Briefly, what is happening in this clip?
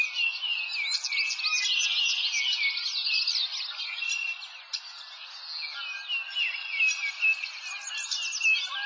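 A dense chorus of small birds chirping and twittering, many quick overlapping calls at once, over a faint steady hiss.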